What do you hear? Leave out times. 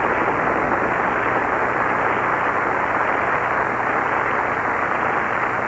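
Studio audience cheering and applauding steadily.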